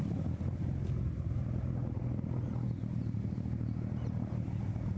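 Steady low rumble of an artificial whirlpool: a basin of dark water spinning and churning down into a deep central vortex.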